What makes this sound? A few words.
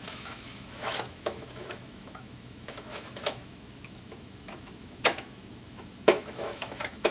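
sewing machine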